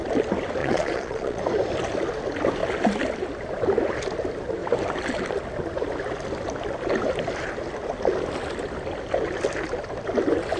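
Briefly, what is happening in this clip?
Water sloshing and lapping against a kayak hull.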